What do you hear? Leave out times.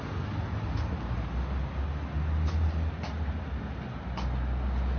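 Steady low vehicle rumble that swells and eases a few times, with scattered sharp clicks.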